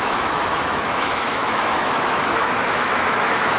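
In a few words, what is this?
engine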